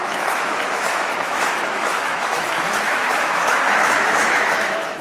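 Spectators applauding in an indoor arena with many quick claps, dying down about five seconds in.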